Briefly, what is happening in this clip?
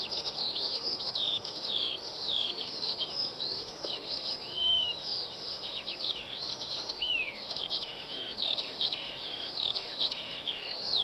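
A flock of small birds chirping all at once, a dense, unbroken chorus of short high calls and quick falling notes.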